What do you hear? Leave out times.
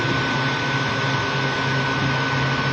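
Creality Ender 3 V2 3D printer running a print: a low, pulsing hum from its stepper motors as the print head and bed move, over the steady rush of its cooling fans, with a thin steady high whine throughout.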